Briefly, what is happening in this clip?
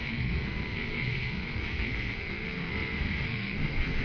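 Steady chorus of night insects: a continuous high-pitched drone over low background noise.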